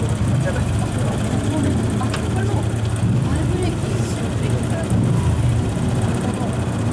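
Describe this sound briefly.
A steady engine hum, like a motor idling at constant speed, with faint voices mixed in.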